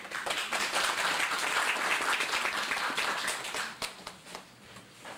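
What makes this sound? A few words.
applause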